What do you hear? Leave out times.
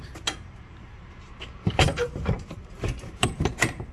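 A semi-truck cab door being handled while climbing out of the cab: a string of knocks, clicks and rattles.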